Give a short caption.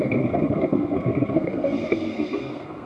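Scuba diver's breathing heard underwater.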